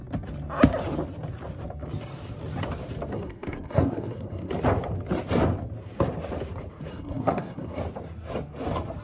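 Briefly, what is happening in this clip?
Cardboard toy box being opened by hand: irregular rustling, scraping and knocking of cardboard and plastic packaging.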